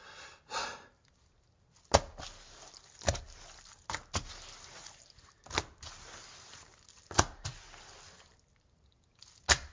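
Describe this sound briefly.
A very wet dish towel on a wooden table.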